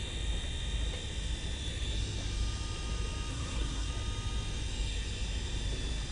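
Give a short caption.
A motor running steadily: a low rumble under a steady whine.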